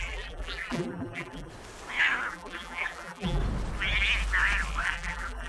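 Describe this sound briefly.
Wildcats scuffling, with harsh, snarling calls in repeated bursts. The mother is driving off her five-month-old kits.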